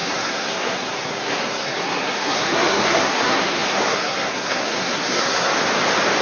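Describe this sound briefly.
Sea surf breaking over rocks and washing up the shore: a continuous wash that swells and ebbs with each wave.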